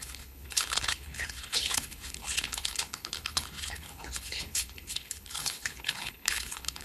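Folded paper crinkling and rustling as the pieces of an origami spinning top are pressed and fitted together by hand: many faint, irregular crackles.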